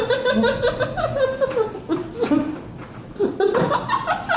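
A woman laughing with her mouth full of marshmallows, with a boy laughing along.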